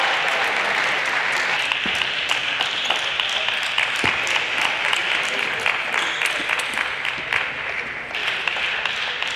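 Audience applauding: a dense patter of many hands clapping that slowly fades toward the end.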